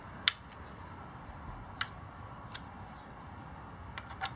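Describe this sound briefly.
Scattered sharp metal clicks and ticks of a hex key and hands working the handlebar stem's clamp bolts while snugging them.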